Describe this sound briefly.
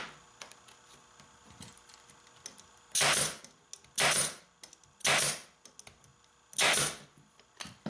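Pneumatic upholstery staple gun firing staples through webbing into the wooden seat rail: about eight sharp shots at irregular intervals, each a short burst of air, with smaller handling clicks between.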